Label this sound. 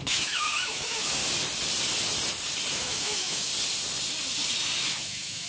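hiss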